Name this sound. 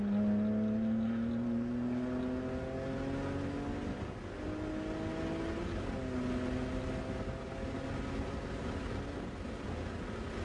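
car engine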